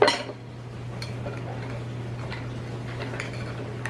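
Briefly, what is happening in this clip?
Metal utensil clinking and scraping against a ceramic pie dish as a slice of pie is cut and served.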